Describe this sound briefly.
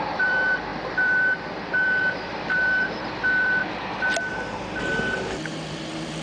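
Heavy road-construction machinery running, a road milling machine's diesel engine with a reversing alarm beeping steadily over it.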